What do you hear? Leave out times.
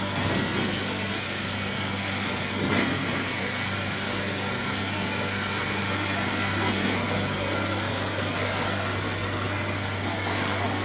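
EVA shoe-sole hot and cold moulding machinery running: a steady low hum under a constant hiss, with a couple of brief faint knocks.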